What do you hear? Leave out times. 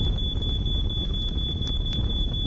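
Smoke alarm sounding one continuous high-pitched tone, set off by a kitchen stovetop fire, over a steady low rumbling noise.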